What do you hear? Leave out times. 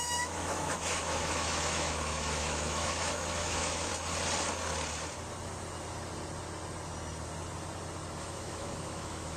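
Plasser & Theurer Unimat 08-275 track tamping machine at work.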